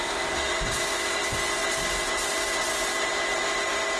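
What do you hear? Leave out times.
Electric heat gun running steadily, a fan whine over a rush of hot air, drying a freshly sprayed layer of water-based leather paint.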